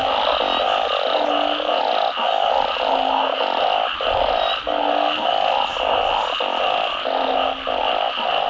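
A dense breeding chorus of frogs calling in a flooded field after heavy rain. Many calls overlap in a steady pulsing, a deeper short call stands out every second or two, and a steady high buzz runs underneath.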